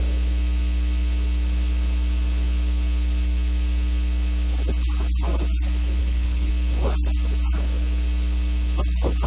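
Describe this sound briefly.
Steady electrical mains hum, with faint chalk strokes on a blackboard now and then as equations are written.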